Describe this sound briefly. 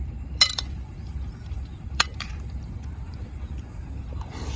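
Metal spoon clinking several times against a ceramic plate during eating, with soft mouth noises of eating soup close to a lapel microphone, over a steady low rumble.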